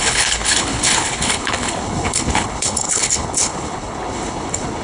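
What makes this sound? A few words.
tool handling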